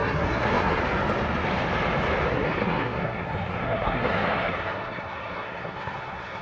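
Rumble of a large power-plant structure collapsing in a demolition, loud at first and slowly dying away over the last few seconds.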